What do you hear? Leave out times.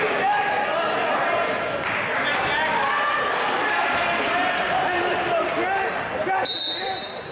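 Many people talking at once in a large gym, echoing, with scattered sharp thuds and knocks. Three short high-pitched chirps stand out.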